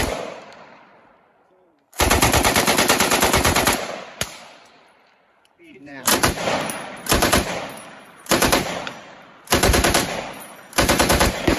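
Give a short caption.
Machine guns firing on full auto.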